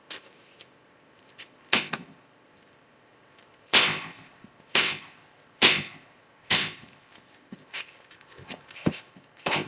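A long wooden stick whacking a wooden cabinet box. There is a blow about two seconds in, then four hard blows about a second apart, lighter knocks after them, and another hard blow near the end.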